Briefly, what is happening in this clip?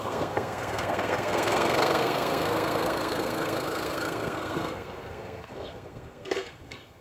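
Kawasaki Mule 610 utility vehicle's small single-cylinder engine running as it drives, its pitch rising and falling, with several abrupt jumps in level.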